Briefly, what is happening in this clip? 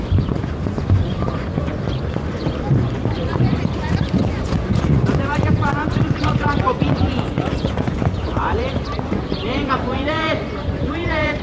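Hoofbeats of a horse cantering on sand arena footing.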